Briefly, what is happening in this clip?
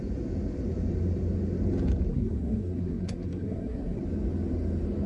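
Car driving at a steady pace on a paved road.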